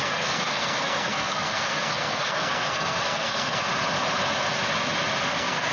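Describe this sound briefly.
Combine harvester and tractor diesel engines running steadily while corn is harvested, a loud, even machinery drone.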